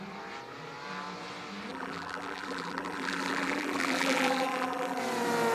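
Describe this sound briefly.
Engines and propellers of several radio-controlled 3D aerobatic model planes flying together.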